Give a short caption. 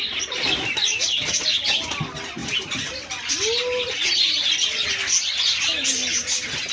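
A flock of caged budgerigars chattering and chirping together in a dense, unbroken twitter.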